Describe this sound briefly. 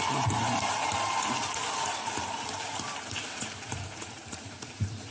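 Scattered audience applause that thins out to a few single claps and dies away.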